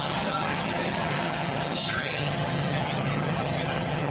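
A pack of pro stock race cars' V8 engines running together in a loud, continuous drone.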